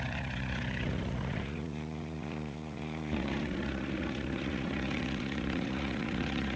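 Biplane's piston engine and propeller droning steadily, its pitch changing abruptly twice, about one and a half seconds in and again about three seconds in.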